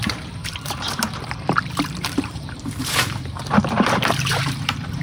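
Shallow muddy water sloshing and splashing as a plastic drum is lowered and tipped into a puddle, with scattered small splashes and one louder splash about three and a half seconds in.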